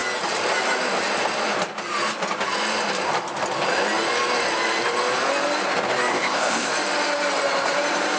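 Rally car engine heard from inside the cockpit, revving hard at speed, its pitch climbing and falling through gear changes, with a short lift off the throttle about one and a half seconds in. A constant wash of road and wind noise runs under it.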